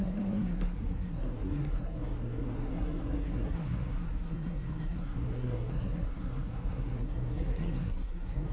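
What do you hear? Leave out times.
Toyota MR2 AW11's mid-mounted 4A-GE four-cylinder engine heard from inside the cabin while driving.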